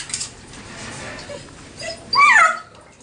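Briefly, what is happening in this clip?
Puppies whining.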